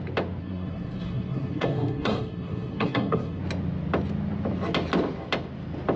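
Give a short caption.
Hand tools on the steel bearing housing of a combine's grain tank auger.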